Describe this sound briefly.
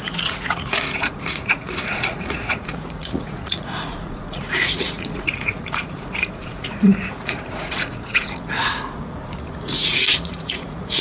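A person chewing mouthfuls of kimchi-stewed pork cutlet and rice.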